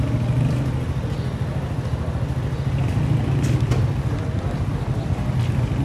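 Street ambience dominated by a steady low engine hum, with a few sharp clicks about three and a half seconds in.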